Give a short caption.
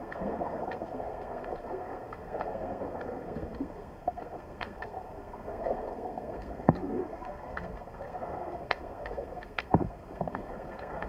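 Underwater ambience.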